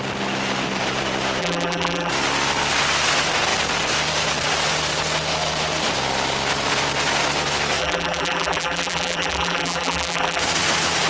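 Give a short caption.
Motorcycle engine heard from on board the bike: the revs climb and fall again and again through gear changes and braking.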